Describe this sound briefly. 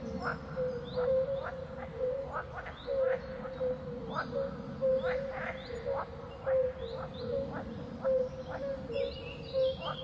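Forest swamp ambience of calling frogs and birds.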